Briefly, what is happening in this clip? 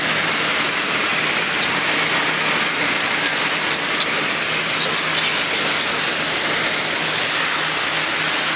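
Ginger washing and peeling line running: steady machine noise from the mesh-belt conveyor and drum washer with a constant motor hum and a faint high squeal.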